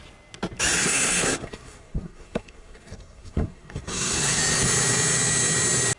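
Cordless drill/driver driving long bolts through a wooden end panel into the side rails. There is a short run about half a second in, a few light knocks, then a longer steady run of about two seconds that stops abruptly.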